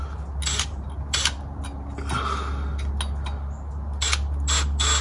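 A dozen or so irregular sharp clicks and short taps from hand tools being handled, with a drill and bit being set up to drill a small hole, over a steady low hum.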